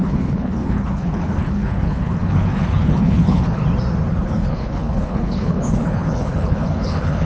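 Countryside outdoor ambience: a steady low rumble with a few faint, high bird chirps, most of them near the end.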